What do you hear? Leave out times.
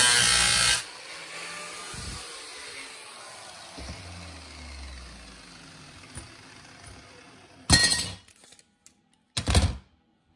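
Small angle grinder with a metal cutting disc grinding through a hard steel saw blade, its motor pitch dipping and recovering under load.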